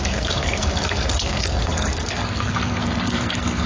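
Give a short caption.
Water from submersible fountain pumps welling up and splashing at the surface inside a large ceramic pot, a steady trickling with many small drips, over a steady low hum.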